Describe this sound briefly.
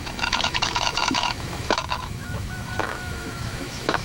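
Coins being tossed and landing on a cardboard playing board: scattered sharp clicks and clinks, some single and some in quick clusters.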